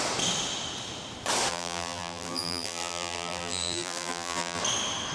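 Badminton rackets hitting a shuttlecock in a fast rally: four sharp hits about a second and a half apart, each ringing on in the echo of a large sports hall. Brief high squeaks of court shoes on the floor come between the hits.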